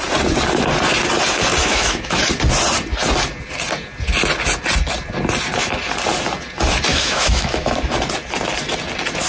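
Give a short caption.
Blue sterilization wrap rustling and crinkling as it is folded over and smoothed flat by hand on a tabletop, in irregular rustles and swishes.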